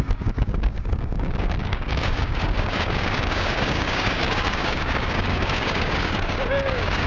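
Wind buffeting the microphone on a speedboat running at speed, over the rush of water along the hull and the boat's motor. From about two seconds in, a hissing rush of spray grows louder, and near the end there is one brief high cry.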